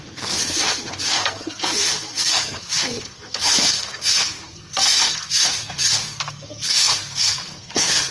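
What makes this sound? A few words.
broom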